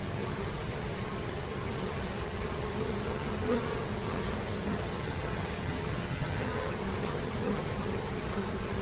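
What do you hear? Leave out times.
Honey bee swarm buzzing steadily at close range as the bees crowd into a hive box, with irregular low rumbles on the microphone.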